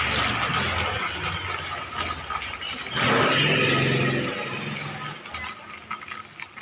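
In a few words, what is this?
cat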